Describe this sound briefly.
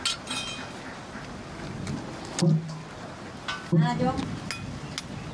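Eggs being cracked against the edge of a metal knife blade over a steel plate.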